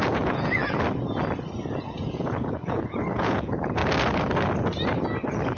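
Children slapping and splashing their hands in shallow seawater against a loud, steady wash of beach noise, with a few brief high-pitched calls.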